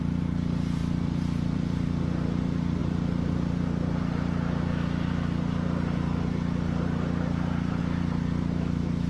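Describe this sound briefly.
Pressure washer running steadily at a constant pitch, with the hiss of its spray from the wand.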